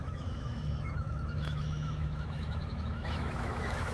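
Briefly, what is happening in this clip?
RC rock crawler with a Hobbywing 1800 SE brushless motor whining as it drives through shallow water.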